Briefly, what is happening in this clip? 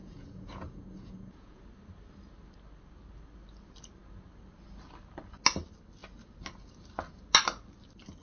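A metal spoon stirring beetroot rava dosa batter in a glass bowl, clinking against the glass now and then.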